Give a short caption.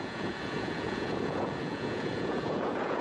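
Pier train running along its track: a steady noise of its motor and wheels, with a faint high whine held above it.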